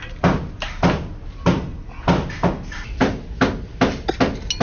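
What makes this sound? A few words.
hammer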